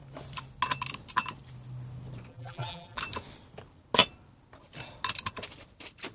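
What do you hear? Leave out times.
Metallic clicks and clinks of a socket ratchet and sprocket nuts as a new rear sprocket is bolted to a motorcycle's rear wheel hub.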